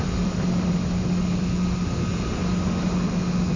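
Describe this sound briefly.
Electric motors and propellers of a radio-controlled model plane in flight, heard from its onboard camera with wind rushing past: a steady propeller drone that steps up and down in pitch a few times, over a faint high whine.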